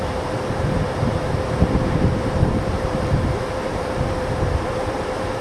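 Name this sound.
wind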